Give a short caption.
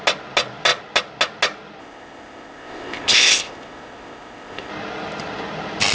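Stick (arc) welding a steel sprocket onto a steel plate: after a quick run of sharp metallic taps.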